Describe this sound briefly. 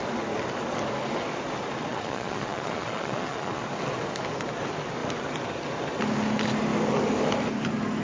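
Running noise of an HO-scale model train car rolling along the track, picked up by a microphone riding on the car, with faint clicks.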